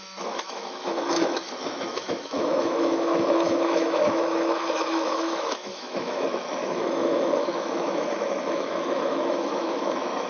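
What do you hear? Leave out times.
1200 W handheld immersion blender running in a pot of thick vegetable soup, puréeing in cottage cheese. The motor hums steadily with a high whine over a churning of the soup.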